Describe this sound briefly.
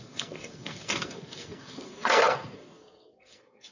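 Sheet metal rattling and scraping as a leaning sheet is pulled aside and dropped, ringing.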